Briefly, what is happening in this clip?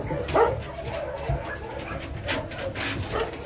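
Several young dogs whining and yipping in short, overlapping calls, with rustling and scuffling in hay bedding.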